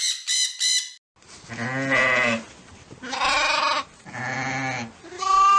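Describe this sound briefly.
A series of separate animal call recordings, one after another with short gaps.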